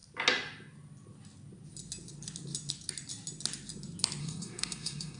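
Metal bangles clinking in quick, irregular ticks as hands shape and roll a ball of gulab jamun dough between the palms, with a short scrape about half a second in.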